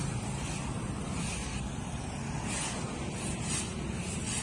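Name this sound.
traffic and rake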